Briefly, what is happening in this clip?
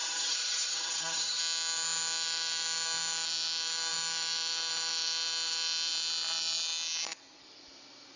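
AC TIG welding arc on aluminium, a loud steady buzz at the machine's 160 Hz AC frequency, as a 6061 aluminium bung is welded onto a cast aluminium intercooler.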